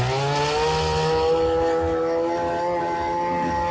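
Stihl FS23 brushcutter's small two-stroke engine revved from idle to full throttle. The pitch rises over about the first second, then holds steady at high revs.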